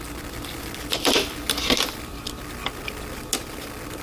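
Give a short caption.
Scattered small clicks and ticks of a weeding pick picking and lifting waste heat transfer vinyl off its carrier sheet.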